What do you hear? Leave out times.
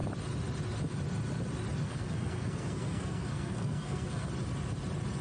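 Steady traffic and road noise from driving along a busy city road: a continuous low engine and tyre rumble with a haze of wind and passing vehicles, and a few brief faint high tones.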